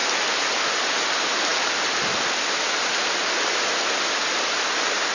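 Steady hiss of rain and running water from a swollen creek, even and unbroken, with a faint low bump about two seconds in.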